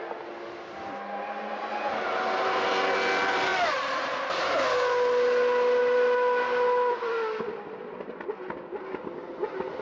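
Formula race car engine at high revs, growing louder as it approaches. Its pitch drops in several steps, as on downshifts under braking, and it quietens sharply near the end.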